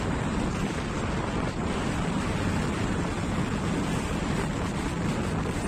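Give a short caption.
Steady rush of wind buffeting the microphone over the rumble of passing road traffic, including trucks.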